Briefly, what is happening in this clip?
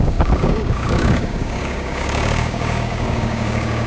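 Farm tractor's diesel engine running, revving up louder a few times as it strains to pull a soil-loaded trolley whose wheel is sunk in mud.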